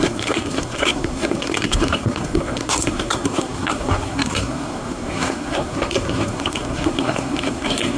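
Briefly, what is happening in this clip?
Close-miked chewing and biting of stir-fried spicy pork (jeyuk-bokkeum) and rice: many short wet smacks and crunches in an irregular rhythm.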